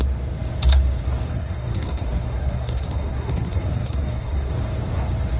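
Computer mouse clicking in small clusters of quick clicks, like double-clicks, a handful of times, over a steady low background hum.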